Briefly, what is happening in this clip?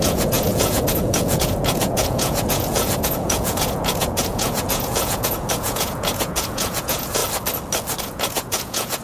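Ice being worked by hand.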